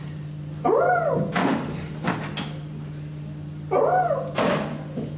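A dog- or cat-like whine voiced for a bone puppet, twice, each short call rising and falling in pitch, and each followed by a sharp knock as a bone is set down on the box.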